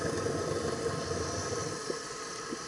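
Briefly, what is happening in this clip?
Scuba diver breathing through a regulator underwater.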